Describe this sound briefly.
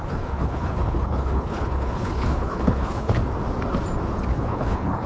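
Footsteps on a rocky dirt trail, with scattered short ticks of stones and gravel underfoot, over a steady low rumble.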